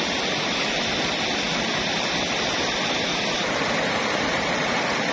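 River water rushing over rocks and small rapids: a steady hiss of white water, its tone shifting slightly a little past halfway.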